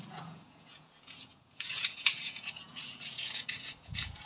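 Stiff craft paper rustling and crackling as it is folded, creased and curled by hand, with a soft dull knock near the end.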